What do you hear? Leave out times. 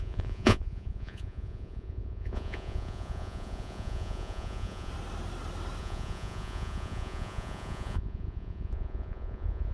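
Ford F-250 Super Duty pickup idling with a steady low rumble.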